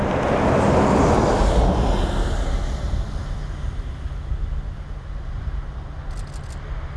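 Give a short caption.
A vehicle passing by.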